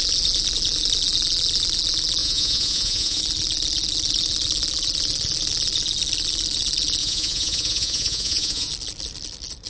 a funny vibrating wind up toy